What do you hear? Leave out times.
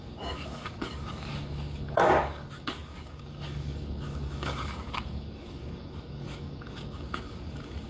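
Plastic dough scraper working sticky sourdough dough in a glass mixing bowl: quiet scraping and folding as the bowl is spun.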